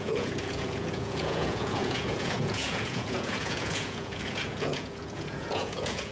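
Piglets feeding at a red plastic round trough feeder: snouts knocking and rattling the feeder in quick irregular clicks and knocks over a steady low hum. The sound cuts off abruptly near the end.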